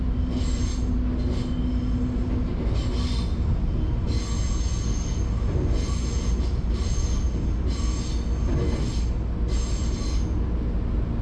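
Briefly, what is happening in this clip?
Fujikyuko Line electric train running, heard from on board as a steady low rumble.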